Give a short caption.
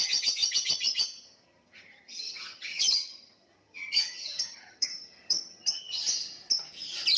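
Lovebird chirping and singing in quick runs of short, high chirps and sweeping notes.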